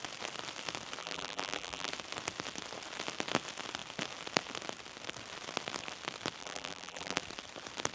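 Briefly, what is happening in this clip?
Light rain pattering steadily, with many separate drops ticking sharply over the even hiss.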